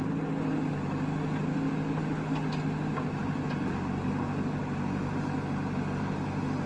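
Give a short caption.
JCB backhoe loader's diesel engine running steadily at a constant pitch while the backhoe digs, with a few short knocks from the bucket working the soil.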